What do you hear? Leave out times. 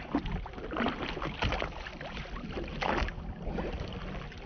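Water slapping and sloshing against the hull of a drifting fishing boat.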